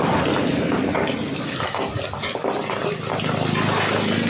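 Masala-coated fish pieces deep-frying in hot oil: a steady bubbling sizzle dotted with small crackles and pops. A low steady hum comes in about three seconds in.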